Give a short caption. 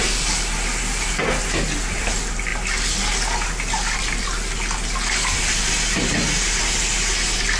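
Kitchen tap running steadily into a bowl of freshly picked vegetables as they are rinsed by hand. A few brief louder sounds come as the vegetables are handled.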